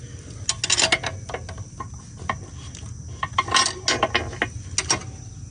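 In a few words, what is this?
exhaust muffler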